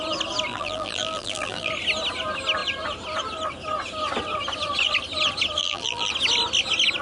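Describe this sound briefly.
A flock of five-week-old chicks peeping and cheeping continuously, many high calls overlapping.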